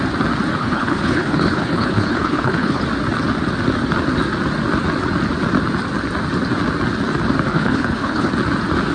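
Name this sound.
rain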